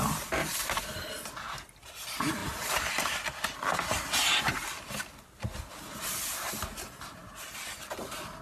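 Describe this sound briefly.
Handling noise: irregular rustling and scraping with scattered sharp clicks, as objects such as the camera or the book are moved about.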